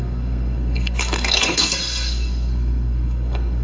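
Ice cubes clinking as they are dropped into a small cauldron: a quick cluster of clinks with a short ring about a second in, then one more clink near the end.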